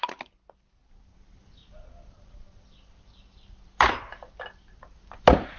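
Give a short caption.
Cooking-preparation noises: scattered sharp clicks and knocks, such as utensils and a knife on a board.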